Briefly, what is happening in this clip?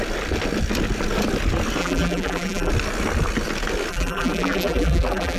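Mountain bike rolling down rocky dirt singletrack: tyres running over dirt and loose stones in a steady rushing noise.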